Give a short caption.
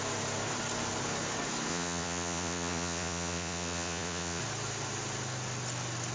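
Car engine heard from inside the cabin, running under load at circuit pace, over a steady hiss.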